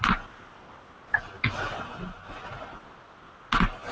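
Computer mouse clicks: a handful of sharp single clicks spaced a second or so apart, with a quick double click near the end.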